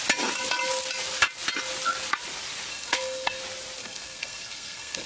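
Sliced shallots, onion, ginger and garlic sizzling in hot oil in a large metal pan as they brown. A metal spatula stirs them, scraping and knocking against the pan several times in the first few seconds, some knocks followed by a faint ringing tone. After that only the sizzle is left.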